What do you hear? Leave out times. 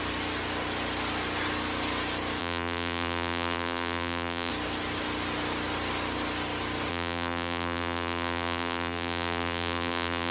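Pressure washer running: a steady machine hum under the hiss of its water jet blasting the wooden deck of a flatbed trailer.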